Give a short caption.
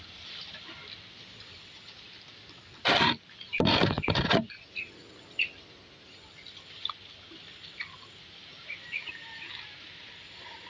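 Biting into and crunching a fried snack close to the microphone, in scattered clusters of sharp crunches with pauses of chewing between.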